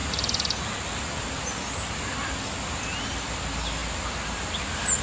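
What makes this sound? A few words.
songbird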